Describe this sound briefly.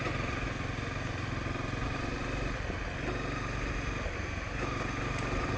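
Honda CRF250L dual-sport's single-cylinder four-stroke engine running under way on a dirt trail.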